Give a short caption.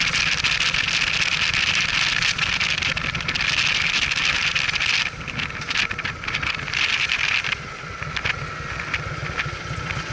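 Cruiser motorcycle riding along with its engine running under a steady rush of wind on the microphone.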